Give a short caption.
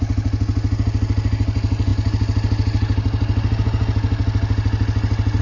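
Honda NX250 Dominator's single-cylinder four-stroke engine idling steadily with an even, regular beat.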